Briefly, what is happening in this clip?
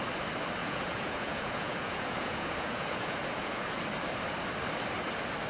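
Strong stream of water gushing out of the tunnel beneath an old stone water mill and splashing down over rocks: a steady, even rushing of falling water.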